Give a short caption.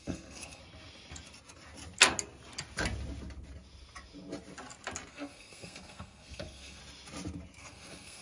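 Clicks, knocks and rustling of hands fitting a new inducer motor into a furnace's sheet-metal housing.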